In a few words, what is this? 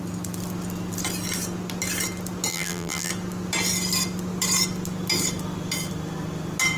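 frying pan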